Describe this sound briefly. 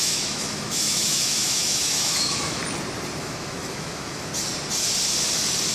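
R32 New York City subway train pulling in.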